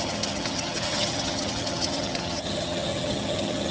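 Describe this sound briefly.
Steaks sizzling as they fry in hot oil in a pan, over a steady low hum.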